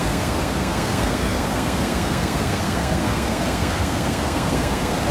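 Whitewater rapids of the Spiti River rushing, a steady, unbroken noise.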